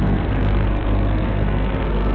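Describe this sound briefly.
Steady, loud buzzing hum with hiss carried on the audio channel of the mini quadcopter's analog FPV video link and recorded by the goggles' DVR. The hum's pitch shifts a little now and then as the quad flies.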